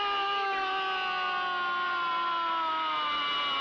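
A man's single long drawn-out shout, held on one note that slowly sinks in pitch, an exultant cry.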